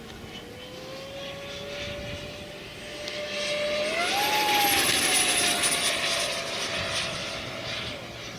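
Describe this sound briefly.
The 70 mm, 14-blade electric ducted fan of a JP MiG-15 RC jet whines as the model flies a pass.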